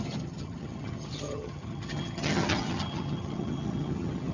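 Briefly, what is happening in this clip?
Natural-gas-powered automated side-loader garbage truck running while its hydraulic arm lifts, empties and sets down a wheeled trash cart, with several sharp knocks and bangs from the cart and arm.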